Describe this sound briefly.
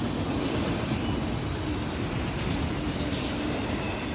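Autorack freight cars rolling past: a steady, loud sound of steel wheels running on rail, with a faint high squeal from the wheels.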